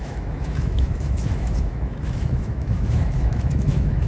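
Footsteps walking over grass and fallen leaves, with a steady low rumble of wind on the microphone.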